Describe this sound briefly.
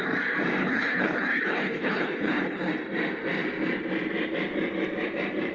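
Lionel JLC Norfolk & Western Y6b model steam locomotive with a Legacy sound system.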